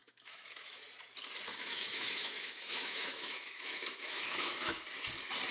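Clear plastic bag crinkling and rustling as a football helmet wrapped in it is handled close to the microphone, with a couple of dull bumps near the end.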